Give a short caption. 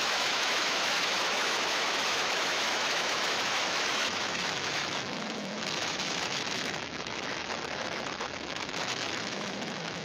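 Steady wind noise buffeting the microphone of a moving Ural motorcycle, with the bike's flat-twin engine running at road speed underneath.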